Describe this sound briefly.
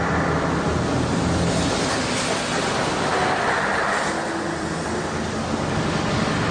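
Scania V8 diesel truck engines running and driving by, the sound swelling and easing several times.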